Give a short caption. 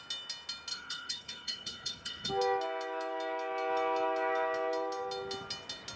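Railway grade-crossing warning bell ringing steadily with rapid, even strokes.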